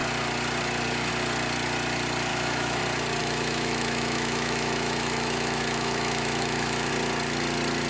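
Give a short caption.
Small gasoline engine of a tire doubling machine running steadily, its tone shifting a few times as the machine works.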